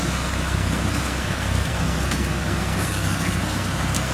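Steady rush of a shallow rocky creek, with a low rumble underneath.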